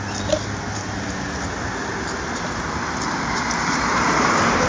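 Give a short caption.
Street traffic noise.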